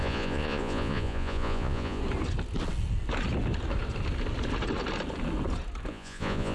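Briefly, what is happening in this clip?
Mountain bike ridden fast down a dirt forest trail: tyres rolling and the bike rattling over the ground, with a rushing noise.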